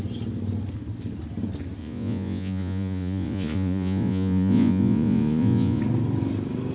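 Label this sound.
engine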